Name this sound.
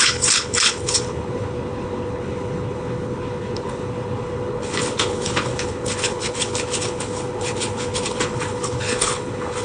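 salt shaker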